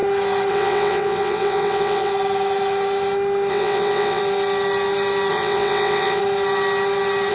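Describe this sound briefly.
Mac Afric bench grinder running with a steady motor hum, its wheel spinning at speed, with a rough rubbing layer as a steel part is held against the wheel.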